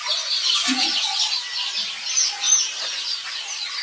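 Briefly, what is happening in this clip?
Many short, high chirping calls keep up throughout.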